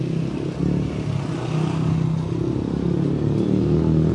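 Truck engine running with a steady low drone, its pitch shifting slightly up and down and growing a little louder toward the end.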